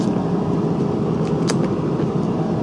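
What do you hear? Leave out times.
Steady background hum and hiss, like a running fan. A few faint clicks sound over it.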